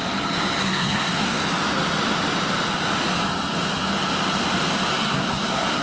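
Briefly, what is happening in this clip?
Shark Navigator upright vacuum running steadily, its hose wand sucking debris out of an opened cloth vacuum bag.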